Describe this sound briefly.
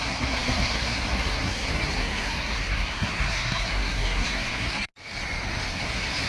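A large flock of feral parrots squawking overhead in a constant, dense chorus of calls.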